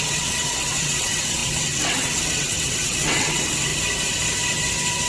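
Toilet paper making machine running: a steady mechanical hum under a constant high whine, with two short swells about two and three seconds in.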